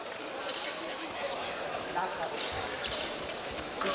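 Background hubbub of a large sports hall: indistinct voices with scattered knocks and thuds.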